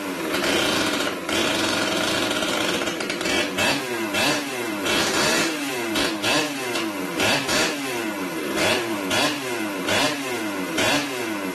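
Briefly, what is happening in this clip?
Husqvarna 266XP two-stroke chainsaw with a custom-built exhaust pipe, running loud and free-revving without cutting.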